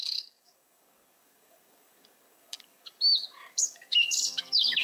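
Birds chirping: one brief chirp at the start, then after a pause of about two seconds a run of chirps and quick falling whistles that grows busier toward the end.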